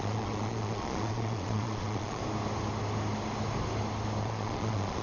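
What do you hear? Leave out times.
Fishing boat's engine running steadily under way, a low constant hum under the rush of the wake and wind.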